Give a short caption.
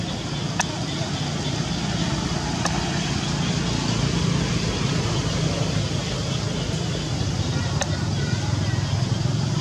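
Steady outdoor background rumble like vehicle traffic.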